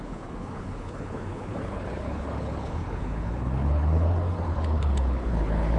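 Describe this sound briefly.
Road traffic: cars passing on a wide road, heard with steady road noise.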